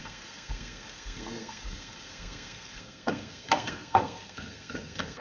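Chopped sausage sizzling in a nonstick frying pan in its own fat, stirred with a wooden spatula, with a few sharper scrapes of the spatula against the pan about three to four seconds in.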